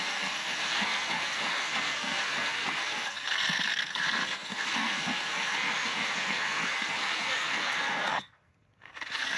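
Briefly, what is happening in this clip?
Drill-powered ice auger boring a hole through lake ice, the drill motor running under load as the spiral blades churn up ice shavings.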